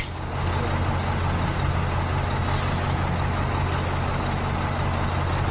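A switch clicks on, then the small electric motor of a miniature concrete mixer runs steadily, turning its drum with wet cement mix inside, a steady hum with a whirring rattle over it.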